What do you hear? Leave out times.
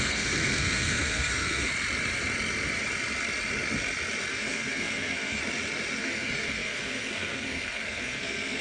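Steady drone of the small engines on motorized backpack sprayers, spraying mist over young corn; the sound slowly grows fainter.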